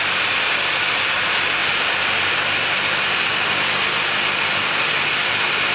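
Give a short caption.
Cabin noise of a light aircraft on final approach: a steady engine drone with a rush of airflow.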